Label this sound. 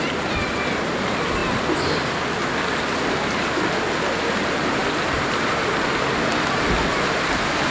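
rain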